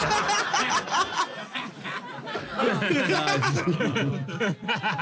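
People laughing: an audience laughing at a joke, with a man chuckling over it.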